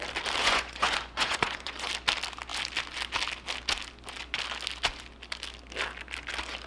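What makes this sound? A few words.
plastic bag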